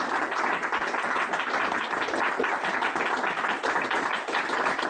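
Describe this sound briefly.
Audience applause.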